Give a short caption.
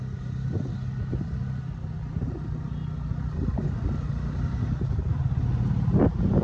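Motor vehicle engine running steadily on the road, with a low hum and a few knocks and rattles.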